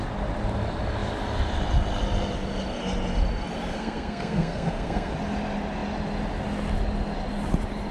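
Steady drone of a distant engine, holding one low hum, over a continuous rushing noise.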